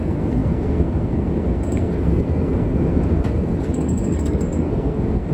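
Steady low cabin rumble of an Airbus A340-600 taxiing, its four Rolls-Royce Trent 500 engines near idle and the wheels rolling on the taxiway, heard from inside the cabin.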